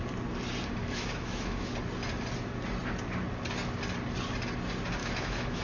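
Red plastic spatula edge chopping and scraping through a cooked egg against the bottom of a Gotham Steel nonstick pan, in short irregular strokes about two or three a second.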